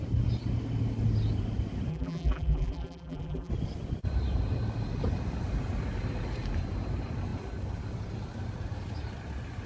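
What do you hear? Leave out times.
Street traffic: the engines and tyres of cars passing and idling close by on a city street.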